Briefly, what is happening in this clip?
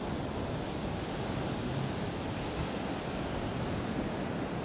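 Ocean surf washing up a sandy beach: a steady rush of breaking waves and foam.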